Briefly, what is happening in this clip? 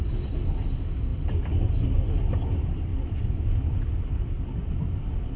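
Passenger train running on the rails, a steady low rumble heard from inside the carriage.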